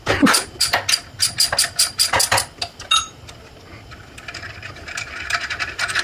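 Hand ratchet clicking in quick runs while bolts on the cylinder head are undone, with one ringing metallic clink about three seconds in. Fainter, faster clicking follows near the end.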